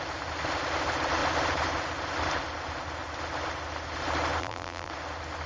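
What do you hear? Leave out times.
Ocean surf breaking on a shore.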